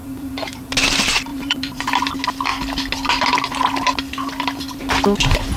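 Electric pottery wheel running with a faint steady hum, under a scatter of light clicks and taps.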